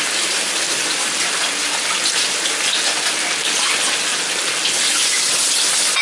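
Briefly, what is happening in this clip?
Tomato sauce with pork pieces sizzling in a small non-stick frying pan, with a steady hiss, while a metal spoon stirs and scrapes against the pan.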